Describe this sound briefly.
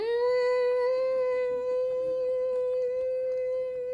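A woman's long closed-mouth "mmm" hum of enjoyment as she tastes a spoonful of food, held on one steady pitch.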